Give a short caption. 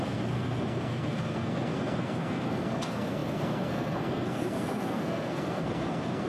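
2TE10M-family diesel locomotives' two-stroke opposed-piston 10D100 engines running under power as they pull a freight train past.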